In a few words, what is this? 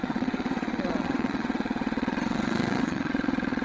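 motorized bicycle engine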